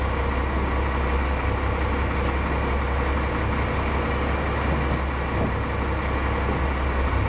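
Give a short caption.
Crab boat's inboard engine running steadily at low speed with a constant low rumble and hum.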